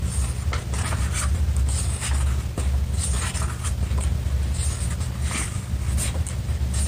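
Soft, irregular rustling and scraping handling noise, a dozen or so short scratches spread unevenly, over a steady low hum.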